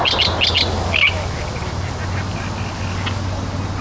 aleja Spacerowa, Siemianowice Śląskie - Great reed warbler
listening to a Great reed warbler at a patch of dense reed
(Sony PCM D50)